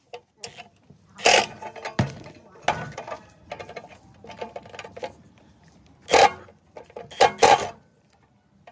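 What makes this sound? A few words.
cordless drill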